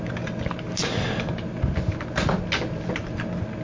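Computer keyboard keys pressed a few times, sparse separate keystrokes with the loudest about a second in, as an expression is typed.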